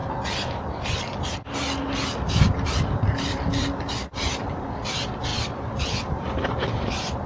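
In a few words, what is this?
spray can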